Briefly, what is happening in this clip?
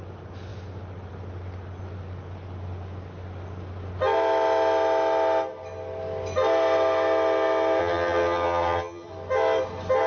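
Diesel locomotive horn sounding the grade-crossing signal as the train approaches: long, long, short, long.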